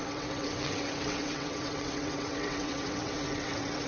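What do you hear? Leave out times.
Butter melting and sizzling in a nonstick frying pan on an induction cooktop, over a steady hum, with a few light clicks.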